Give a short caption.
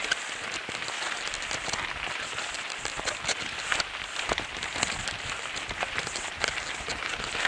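Mountain bike tyres crunching over a loose gravel dirt road, with a steady rush of noise and many small clicks and knocks from stones and the rattling bike.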